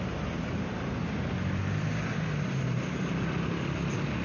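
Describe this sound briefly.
Slow road traffic of heavy trucks, a motorcycle and cars climbing a hill road, with diesel engines running steadily.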